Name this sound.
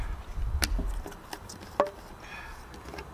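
tin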